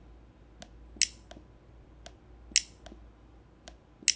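Sharp clicks roughly every second and a half as code blocks are added and snapped together in a block-coding editor, each loud click followed by fainter ones.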